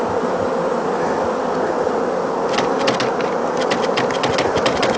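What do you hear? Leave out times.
Honeybee colony buzzing in a steady hum from an open hive.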